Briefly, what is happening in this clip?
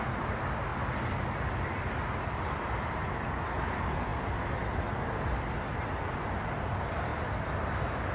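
Airport ambience.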